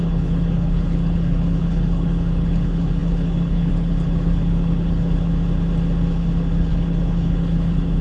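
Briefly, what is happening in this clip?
Heavy truck diesel engine running steadily at a constant speed.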